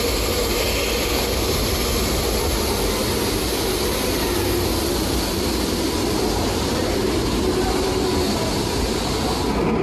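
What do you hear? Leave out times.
Steady hum and hiss of a subway station, with a Seoul Metro Line 2 resistor-controlled electric train standing at the platform.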